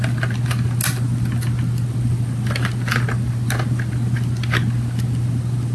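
Light scattered clicks and taps of plastic Lego parts as a brick-built pump shotgun is handled, with one sharper click about half a second in. A low steady hum runs underneath.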